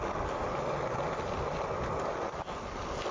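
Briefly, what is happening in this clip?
Skateboard wheels rolling over concrete: a steady, loud rolling noise, with a couple of sharp clicks from the board.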